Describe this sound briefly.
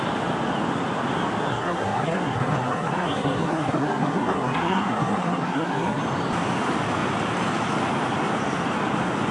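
Steady background din of distant road traffic.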